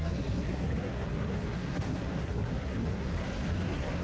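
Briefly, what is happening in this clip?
Double-stack intermodal freight train rolling past close by, its container well cars making a steady low rumble as the wheels run over the rails, heard from inside a vehicle.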